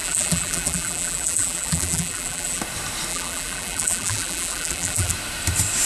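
Computer keyboard being typed on: faint, irregular keystrokes in small clusters.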